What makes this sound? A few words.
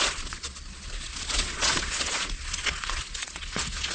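dry leaves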